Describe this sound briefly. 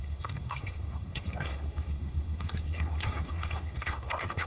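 Canoe being paddled through still swamp water: short splashes, drips and trickles from the paddle strokes.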